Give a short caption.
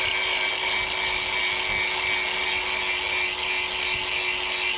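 Angle grinder touching up the cutting edge of a steel lawn mower blade: the motor runs at a steady pitch under a hissing grind of the disc on the steel.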